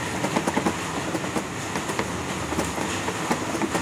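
Wooden spatula scraping and knocking against a pan as a thick, crumbly paneer-and-mango mixture is stirred quickly, a steady run of short scrapes and clicks.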